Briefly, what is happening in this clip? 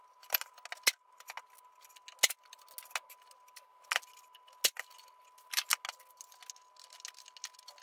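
Irregular small clicks, taps and light rattles of hands handling wires, cables and cable ties while wiring a limit switch.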